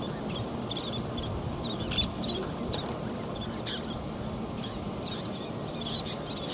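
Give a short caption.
Least terns calling.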